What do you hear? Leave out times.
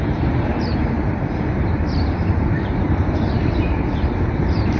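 Steady low outdoor rumble.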